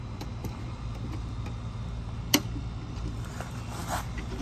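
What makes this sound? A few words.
clicks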